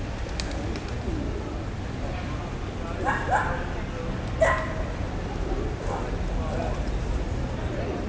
Bishop Lucey Park, Grand Parade, Cork City - Bishop Lucey Park
Peace Park on a wet and humid August afternoon. Pigeons and people drinking cans abound.
Recorded onto a Zoom H5 with an Audio Technica AT2022 on a park bench.